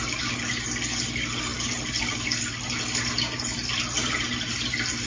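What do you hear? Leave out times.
Steady trickle and splash of water from an aquarium running in the room.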